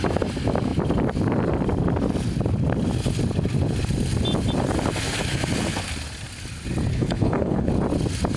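Heavy wind buffeting on the microphone over a large adventure motorcycle's engine as it climbs a loose rocky track slowly. The buffeting eases for about a second, six seconds in.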